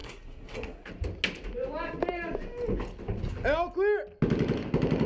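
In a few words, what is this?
gunfire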